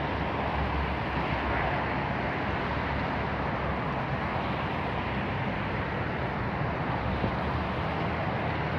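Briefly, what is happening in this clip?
Steady, even rushing outdoor ambience by a city river, with no distinct events.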